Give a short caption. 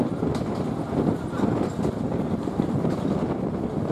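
Steam-hauled auto coach running along the line: a steady rumble of wheels on rail, with a few faint clicks over the rail joints.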